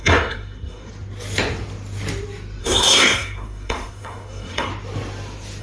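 A spoon and dishes clinking and knocking: about seven separate knocks, the loudest about a third of a second in and a longer ringing clatter about three seconds in.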